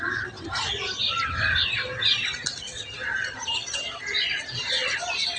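Small birds chirping and twittering in a busy, overlapping chorus of short high calls.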